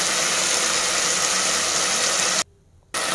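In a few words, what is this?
frying food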